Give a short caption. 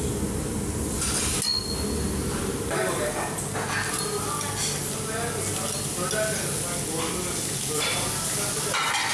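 Beef tenderloin steaks sizzling on a hot grill, with metal tongs clicking against the grate as the meat is moved.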